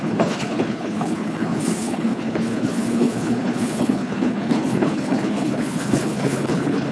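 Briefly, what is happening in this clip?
A train running along the track, a steady rumble with scattered clicks that grows gradually louder.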